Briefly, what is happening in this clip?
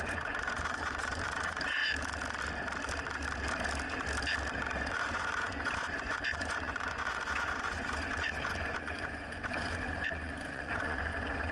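Several motorcycles running along at riding speed, a steady engine drone with a deep rumble, with wind rushing over the microphone of the moving bike.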